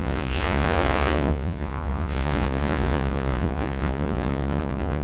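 Wind buffeting the microphone in a moving open-top car, over a steady low rumble, with a stronger gust from about half a second to one and a half seconds in.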